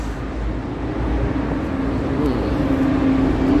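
A motor's steady, even-pitched hum, faint at first and growing gradually louder through the second half, over a low outdoor rumble.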